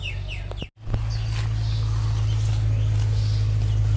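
Birds chirping in short falling calls for about the first second, then a sudden loud thump and a steady low hum.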